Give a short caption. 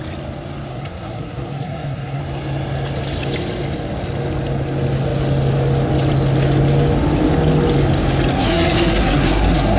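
Motorboat engine running as the boat heads away.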